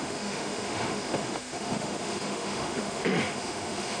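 Insect chirping steadily, a short high chirp repeated about three times a second, over a faint outdoor background. One brief louder sound cuts in about three seconds in.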